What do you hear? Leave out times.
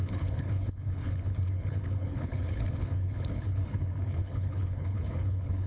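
Steady low rumble of a bicycle ride on a wet paved path, picked up through a seat-post-mounted GoPro Hero 2 in its housing: road vibration and wind on the camera case.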